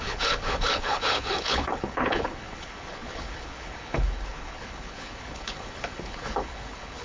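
Wood rasping in quick back-and-forth strokes, about four a second for a little over two seconds, followed by a few scattered knocks as the wooden poles of a roof frame are worked into place.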